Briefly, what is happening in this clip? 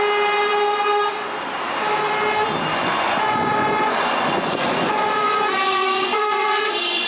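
Horns of big-rig trucks in a passing convoy.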